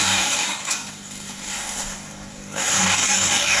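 Kelani Komposta KK100 chopper running with a steady hum as gliricidia branches are fed into it. It gives loud bursts of shredding noise at the start and again from about three seconds in, with a quieter stretch between.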